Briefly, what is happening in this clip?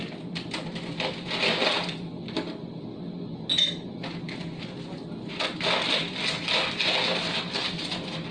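Fast-food meal of burger and fries being unwrapped, handled and eaten close to the microphone.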